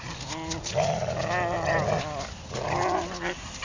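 Dogs play-fighting, with three drawn-out, wavering vocal sounds from the dogs, the middle one the longest.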